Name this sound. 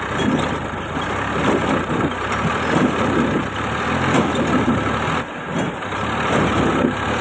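tractor engine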